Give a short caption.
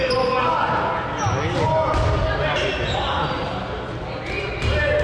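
Dodgeballs bouncing and smacking on a hardwood gym floor during play, among players' shouts that echo around the large hall.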